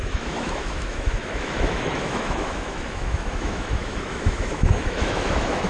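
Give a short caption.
Sea surf washing on a sandy beach, a steady rushing noise.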